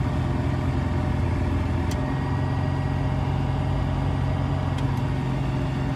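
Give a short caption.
Ultralight aircraft's piston engine running steadily, heard from inside the closed cockpit, during the ignition cutoff check on the key switch. A few faint clicks sound over it.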